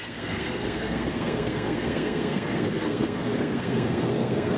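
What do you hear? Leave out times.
Amtrak passenger coaches rolling past at close range: a loud, steady rumble of steel wheels on rail, with faint clicks as the wheels cross rail joints.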